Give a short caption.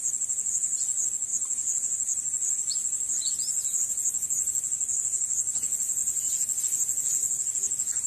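Steady high-pitched insect chorus, a continuous fast-pulsing trill that runs unbroken.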